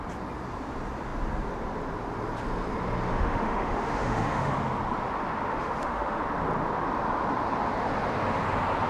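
Tram running along the track: a steady rumble of wheels on rails with a wheel-noise band. It grows louder about one and a half to three and a half seconds in, then holds steady.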